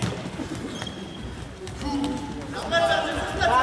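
A football being kicked and bouncing on a hard floor: a few sharp thuds, with players shouting during the last second or so.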